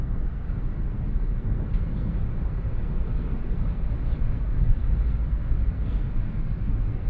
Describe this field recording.
Playing baseball, Binaural recordings, Sony PCM D100+ Soundman OKM II